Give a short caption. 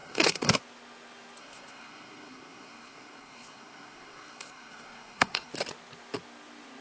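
A plywood sheet and tools being handled: a few sharp knocks and clicks.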